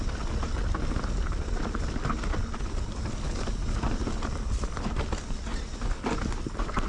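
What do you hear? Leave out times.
Mountain bike rattling and clattering over a rough dirt trail, with many small knocks and the tyres rolling on the ground. Wind buffets the camera microphone with a constant low rumble.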